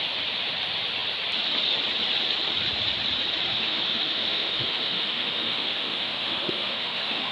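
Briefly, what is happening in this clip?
Steady rush of a rocky mountain river, water running over stones in an even hiss.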